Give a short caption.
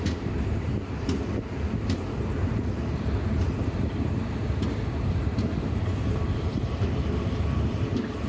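Express passenger train's coaches rolling out of a station at low speed: a steady rumble of steel wheels on the rails, with occasional sharp clicks at irregular intervals.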